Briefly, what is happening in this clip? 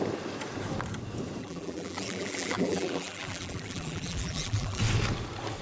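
Wind buffeting the microphone over small waves lapping at the lake's edge, an uneven rumbling noise with a few faint clicks.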